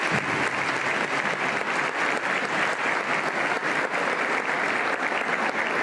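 An audience applauding steadily, with many hands clapping at once.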